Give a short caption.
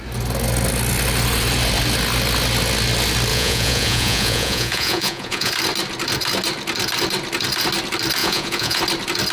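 Shoe-repair machinery running.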